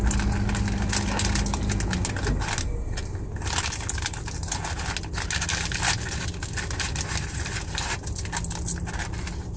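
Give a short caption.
Close-up eating sounds of crispy fried chicken: crunching, chewing and wet mouth clicks, with light plastic crinkling from the sauce cup.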